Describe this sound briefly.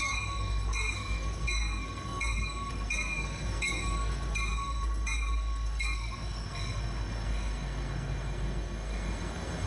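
MBTA commuter rail train arriving at a platform.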